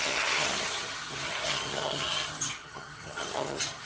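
Sizzling in a pot of frying chicken dies away over the first second or so as the added broth cools the pan. After that come a few faint knocks of a wooden spoon stirring in the pot.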